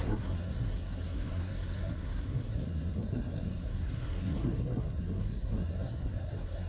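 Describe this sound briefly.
JCB 8016 mini excavator's diesel engine running steadily while its hydraulics work the slew, boom and dipper, with a whine whose pitch shifts as the controls are moved and a few sharp knocks from the bucket linkage.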